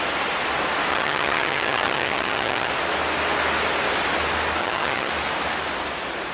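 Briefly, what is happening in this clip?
Ocean surf.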